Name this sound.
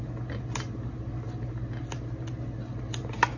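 hand handling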